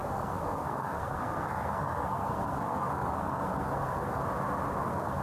BG SaSc Autobahn Highway Background Far Germany
Autobahn Highway Background Far Germany